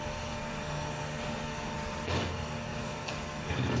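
Metal automatic-transmission parts being handled and fitted: one sharp clank about two seconds in, a small click a second later, then a short clatter of clicks near the end, over a steady hum.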